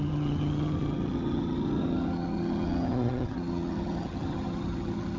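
Triumph Speed Triple 1050's three-cylinder engine through a GPR Furore Nero 4 exhaust with its baffle removed, pulling hard with a steadily rising note. About 3.5 and 4.3 seconds in the note dips briefly twice as the quick shifter changes up, then it runs on steadily.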